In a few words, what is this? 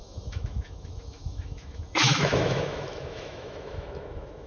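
rifle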